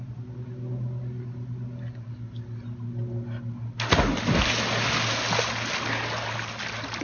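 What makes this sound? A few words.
water splash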